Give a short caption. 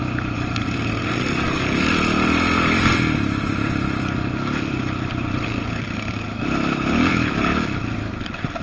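Dirt bike engine running on a trail ride.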